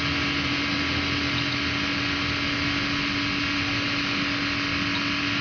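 Steady machine hum under a loud, even hiss that holds constant throughout.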